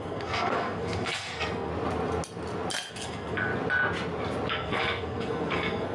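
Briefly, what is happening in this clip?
Metal tools clinking and knocking on a blacksmith's anvil as a red-hot iron bar is handled.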